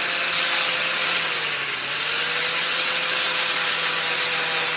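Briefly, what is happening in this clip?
Angle grinder with a flap disc running steadily as it grinds the edges and corners of a thick steel plate round.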